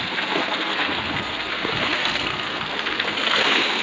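Steady outdoor hiss of wind and light rain, swelling briefly about three and a half seconds in.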